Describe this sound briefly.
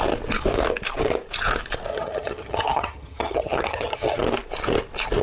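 Hard crushed ice being bitten and chewed close to the mouth: a dense, continuous run of sharp crunches and cracks as chunks break between the teeth.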